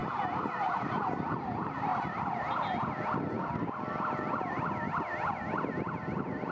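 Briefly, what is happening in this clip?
Several police sirens from a convoy of patrol cars and motorcycles sounding at once, their fast rising-and-falling yelps overlapping without a break over the rumble of traffic.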